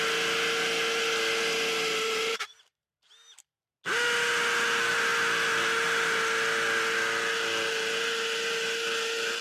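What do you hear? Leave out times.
Hercules brushless cordless hammer drill in hammer mode boring into a concrete cinder block with masonry bits: a steady high motor whine with the rattling chatter of the hammer action.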